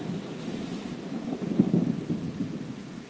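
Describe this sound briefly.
Rumbling thunder with a hiss of rain, uneven and slowly dying away.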